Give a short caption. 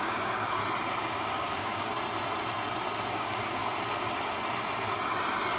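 MAP gas hand torch burning with a steady hissing rush of flame, played on a seized two-stroke piston to loosen its wrist pin.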